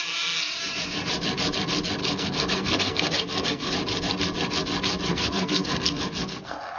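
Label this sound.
sharpening stone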